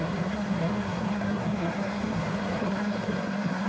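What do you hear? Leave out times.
New Holland tractor running a Coastal Tractor bug vacuum through a crop field: a loud, steady drone of the engine and the vacuum's blowers, with a strong low hum and several steady tones above it. It grows slowly louder as the machine comes closer.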